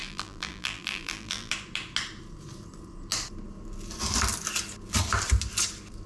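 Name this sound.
knife chopping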